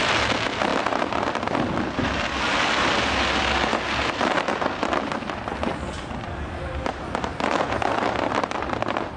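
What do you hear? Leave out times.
Fireworks display: a dense, continuous hissing crackle like heavy rain.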